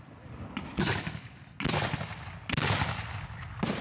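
Aerial fireworks bursting overhead: four sharp booms about a second apart, each trailing off in a long echoing rumble.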